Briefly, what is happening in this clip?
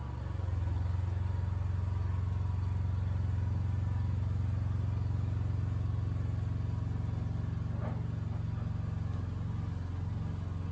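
Boxer 427 mini skid steer's gasoline engine.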